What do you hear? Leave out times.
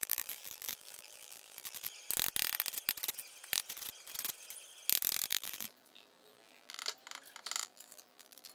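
Steel trowel scraping mortar and tapping on red clay bricks as they are set, with bricks clinking against each other.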